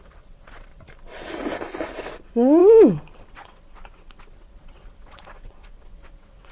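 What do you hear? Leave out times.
Close-up eating sounds of spicy ramen noodles: slurps.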